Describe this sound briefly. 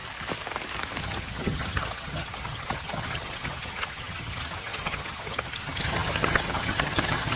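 Steady rain falling.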